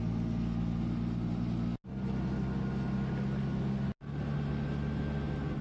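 Auto-rickshaw engine running steadily, heard from the passenger seat while riding. The sound cuts out for an instant twice.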